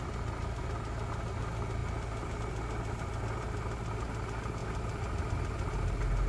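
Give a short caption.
Toyota Corolla 1.8 four-cylinder engine idling steadily, heard up close under the open hood.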